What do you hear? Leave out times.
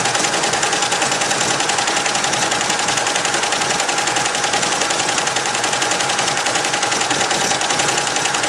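Richpeace roll-to-roll computerised embroidery machine running steadily, its needle head stitching in a fast, even clatter with a steady tone underneath.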